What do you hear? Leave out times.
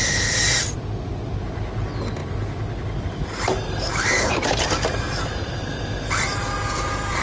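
Small electric motors and gearing of a 1/14-scale RC EC360 excavator whirring in short bursts as its upper body swings around.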